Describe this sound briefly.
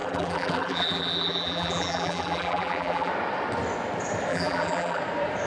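Basketball game sounds echoing in a large sports hall: the ball bouncing, sneakers squeaking on the wooden court, and players calling out over a steady crowd din.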